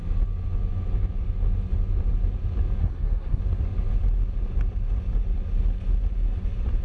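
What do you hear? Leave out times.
Wind buffeting the microphone of a motorboat under way, with the boat's motor droning steadily underneath.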